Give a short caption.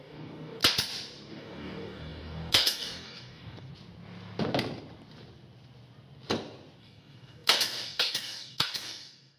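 Pneumatic staple gun firing about twenty times into foam and upholstery: each shot a sharp crack with a short hiss of air. The shots come at irregular intervals.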